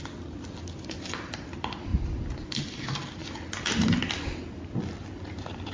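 Blue painter's masking tape being peeled off a spray-painted elk antler and crumpled in the hand: irregular soft crackles, crinkles and small ticks, with a few light knocks of the antler against the wooden table.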